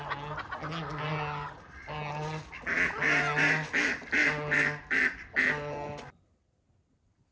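Domestic waterfowl calling: a run of loud repeated calls, longer at first, then short and quick, about three a second, cut off suddenly near the end.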